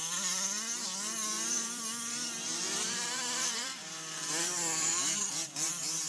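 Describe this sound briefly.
Small two-stroke petrol engines of 1/5-scale Losi RC cars racing, revving up and dropping back over and over, several engines at different pitches overlapping.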